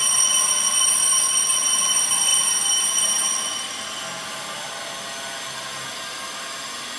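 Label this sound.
tone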